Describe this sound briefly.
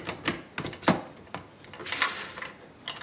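Steel gears of a Hewland Mk 8 gearbox's gear train clinking and clicking as they are slid down onto the shafts in the casing by gloved hands. A string of sharp metal clicks.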